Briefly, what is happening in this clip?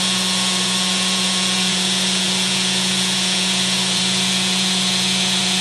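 CNC router spindle running with a steady hum as a fine engraving bit mills copper-clad fibreglass circuit board.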